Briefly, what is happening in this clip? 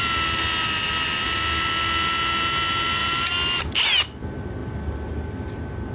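Cordless drill boring out the plastic nipple on the bottom of a coolant overflow reservoir with a small twist bit. A few quick trigger blips.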